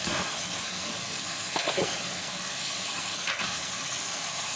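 Minced meat with onions and tomatoes frying in oil in a metal pot: a steady sizzle, with a few brief knocks of the wooden spatula against the pot near the start, around two seconds in, and again a little later.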